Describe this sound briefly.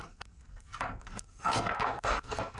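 Mallet taps and wooden boards knocking together as oak boards are fitted edge to edge on loose tenons.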